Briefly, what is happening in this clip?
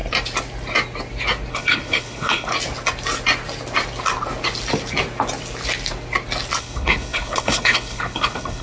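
Close-up eating sounds of bean sprout rice and julienned radish salad: soft chewing with many small wet mouth clicks. There are a few sharper taps from the utensils against the bowls.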